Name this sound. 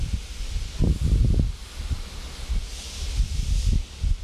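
steam whistle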